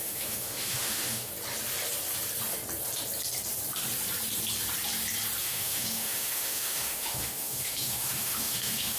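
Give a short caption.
Shower running while someone showers: a steady spray of water splashing, with uneven splatters as the stream breaks against the body and surfaces. A faint steady hum lies underneath.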